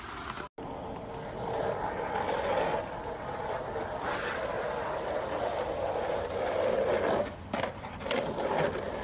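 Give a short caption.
Skateboards rolling on concrete, with repeated sharp clacks of the boards striking the ground as tricks are popped and landed.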